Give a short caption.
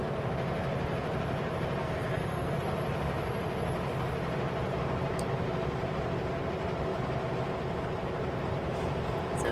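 Kenworth W900L semi truck's engine and road noise heard from inside the cab, a steady unbroken drone while driving.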